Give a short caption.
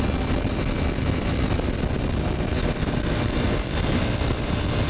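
KTM RC 390's single-cylinder engine running at a steady cruising speed, its note holding level without revs rising or falling, under a heavy rush of wind on the microphone.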